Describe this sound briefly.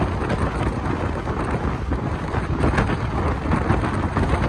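Wind buffeting the microphone held out of a moving passenger train's window, over the train's steady running noise.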